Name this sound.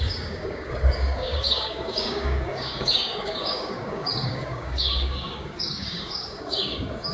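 bird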